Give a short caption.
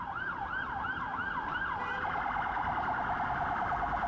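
UK police vehicle sirens in traffic, changing pattern: a rapid warble.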